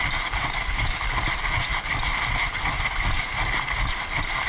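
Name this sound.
wind noise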